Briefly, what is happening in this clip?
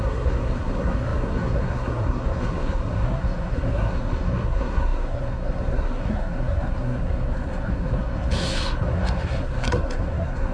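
Semi-truck driving on the road.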